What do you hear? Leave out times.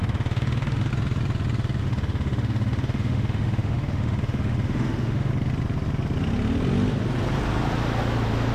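ATV engine running hard as it is ridden, its pitch rising and falling again and again as the throttle is worked, over a steady low drone.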